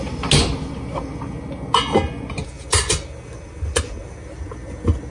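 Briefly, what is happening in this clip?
Kitchen handling sounds: a cabinet door, a carton and a stainless steel mug with its lid being knocked and set down on the counter. They come as a series of separate knocks and clatters over a steady low hum.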